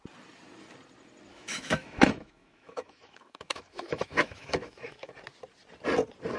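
A car door opened and a person climbing into the driver's seat, with a few heavy thuds a little over one and a half seconds in as the door shuts. Scattered clicks and rustling from inside the cabin follow.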